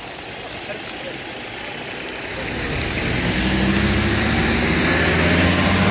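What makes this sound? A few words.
car engine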